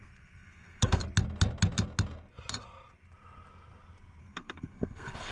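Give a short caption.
Metal spoon stirring a thick chicken and mushroom sauce in a stainless steel saucepan, scraping and knocking on the pan.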